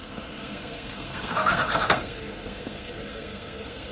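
Carrots and onion halves sizzling steadily in beef dripping in a stainless steel frying pan, with a brief louder rustle about one and a half seconds in that ends in a sharp click.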